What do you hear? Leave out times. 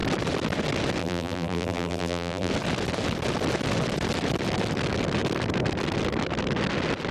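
Wind rushing over the microphone from a moving car, with road noise under it.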